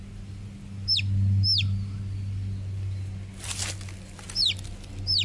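A young chick peeping: four sharp, high calls that each drop quickly in pitch, in two pairs, while it is held in a hand and dabbed with herbal paste on its pox sores. A brief rustle comes between the two pairs.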